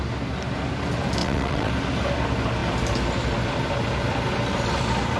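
Mitsubishi Fuso FM215H truck's 6D14 inline-six diesel idling steadily.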